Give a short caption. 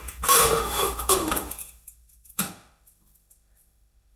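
Aluminium pressure cooker lid clattering and clanking against the pot as it is fitted and closed.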